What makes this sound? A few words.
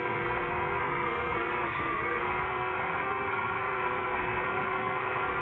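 drone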